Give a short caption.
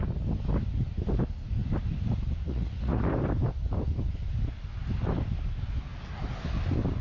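Strong wind buffeting the microphone in irregular gusts, with ocean surf underneath.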